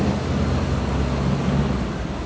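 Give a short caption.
Engine of a Kilimanjaro Safaris ride truck running as it drives along the track, a steady low hum.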